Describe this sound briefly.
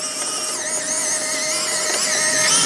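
Small electric drive motor and gearbox of an EAZY RC Triton 4WD RC crawler whining as it drives, the pitch wavering up and down with the throttle.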